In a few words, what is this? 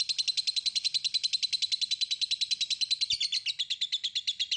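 lovebird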